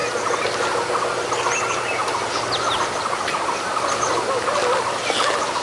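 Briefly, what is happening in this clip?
A dense chorus of bird calls: many short chattering notes overlapping without pause, with a faint steady low hum underneath.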